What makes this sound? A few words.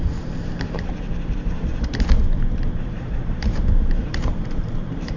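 stylus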